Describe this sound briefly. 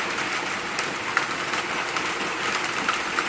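Steady summer rain falling on trees and leaves: an even hiss, with scattered faint ticks of individual drops.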